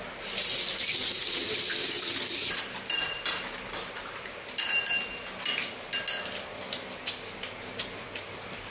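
A bathroom washbasin tap running faintly for about two seconds as hands are wetted under it, then shut off. After that come soft, irregular wet clicks and squelches of soapy hands being rubbed together.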